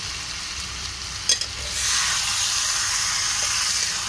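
Raw chicken pieces sizzling in hot oil and fried masala in a non-stick pan as a metal spatula stirs them. There is a single knock about one and a half seconds in, and the sizzle grows louder about two seconds in as the chicken is turned through the masala.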